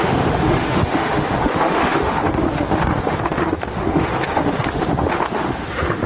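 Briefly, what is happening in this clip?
Wind buffeting the phone's microphone over waves breaking and washing against a rocky shore.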